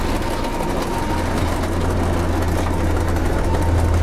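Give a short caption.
ACE Trains O gauge model locomotive running on its layout track: a steady whirring hum of the electric motor with the rattle of wheels on the rails.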